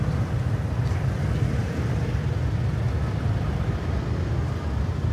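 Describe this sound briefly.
Street ambience dominated by a steady low traffic rumble.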